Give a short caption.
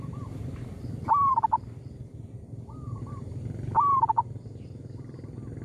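Two zebra doves cooing back and forth, each phrase a short burst of stuttering coos.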